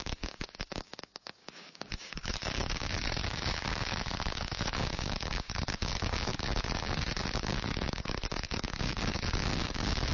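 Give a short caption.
Brothers Fireworks 'Be All and End All' ground firework firing.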